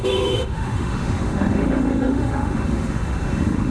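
A vehicle horn toots once, briefly, near the start, over the steady low rumble of many motorcycle engines running in packed traffic.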